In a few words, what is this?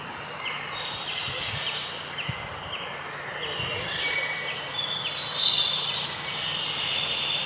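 songbird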